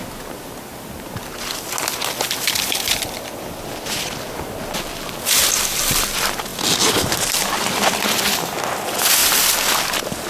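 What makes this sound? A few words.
footsteps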